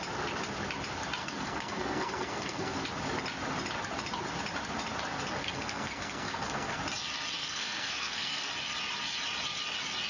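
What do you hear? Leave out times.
Steel talwar blade being ground on a spinning grinding wheel: a steady, harsh rasping hiss of metal on abrasive.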